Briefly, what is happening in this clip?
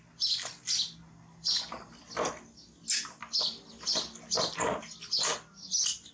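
Baby macaque squealing.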